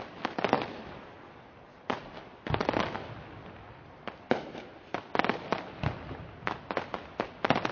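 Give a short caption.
Fireworks display.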